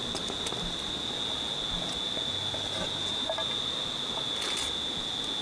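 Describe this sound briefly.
Steady high-pitched insect drone from the surrounding bush, with a few short light clicks.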